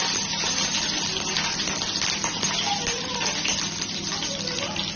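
Curry leaves sizzling and crackling in hot oil with mustard seeds and urad dal in a small steel kadai, a steady hiss that slowly dies down.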